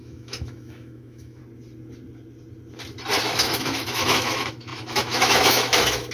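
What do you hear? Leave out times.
Plastic toy tea cart being pushed and handled, its plastic cups, plates and thermos rattling and clicking against the tray. Two spells of clatter with a quieter stretch between them.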